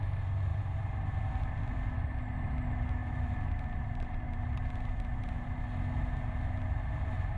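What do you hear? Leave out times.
Kymco Citycom S 300i scooter's single-cylinder engine running steadily at cruising speed, heard from onboard over a steady rush of noise.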